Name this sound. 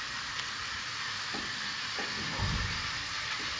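hiss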